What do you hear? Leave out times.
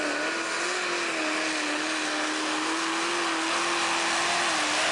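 Turbocharged diesel engine of a Massey Ferguson pro stock pulling tractor running at full throttle under the load of a pull.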